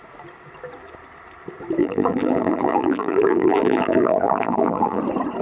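Scuba diver's exhaled air bubbling out of the regulator, heard underwater. A faint underwater hush gives way about one and a half seconds in to a steady run of gurgling bubbles.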